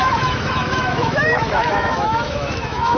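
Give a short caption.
Several people talking in the background, their voices overlapping and indistinct, over a steady low rumble.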